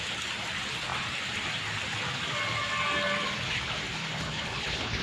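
Water jetting from an inlet pipe and splashing steadily into a koi tank, a continuous rushing splash.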